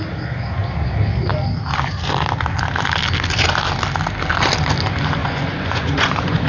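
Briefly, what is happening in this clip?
Scattered crunching and clicking sounds close to the microphone, with faint short high chirps repeating in runs now and then.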